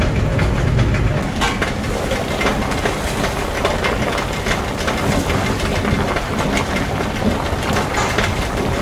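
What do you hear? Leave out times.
A pot of fish simmering over a wood fire: bubbling and hissing.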